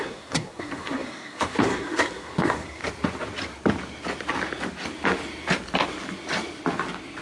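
Irregular footsteps scuffing on a gritty rock cave floor strewn with loose stones, a string of short scrapes and clicks.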